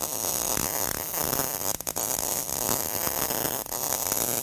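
MIG (gas metal arc) welding arc giving a dense, rapid crackle as the torch weaves side to side, burning a tacked-in ER70S-6 filler rod into a wide gap between steel plates. The crackle briefly drops about two seconds in, then carries on.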